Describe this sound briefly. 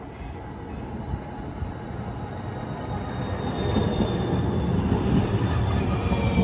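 Light rail trolley train running along the platform, with high-pitched steel wheel squeal over its rumble.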